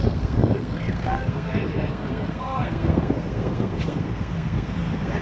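Wind buffeting the microphone over the steady low running of an inflatable coaching boat's outboard motor, with faint voices in the background.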